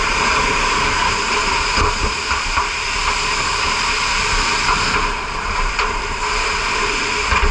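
Fire hose nozzle spraying water in a steady, loud hiss, with a couple of brief low knocks.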